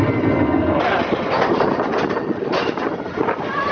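Expedition Everest roller coaster train running along its steel track, a loud rush and rattle of the cars and wheels. About a second in the sound turns into a noisier clatter with sharp knocks.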